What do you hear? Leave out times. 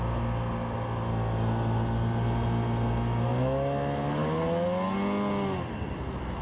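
Snowmobile engine running under way across snow.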